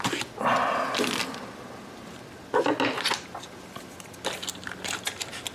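Stiff plastic blister packaging crinkling and crunching as it is handled, with a cluster of sharp clicks about halfway through and a few lighter clicks after.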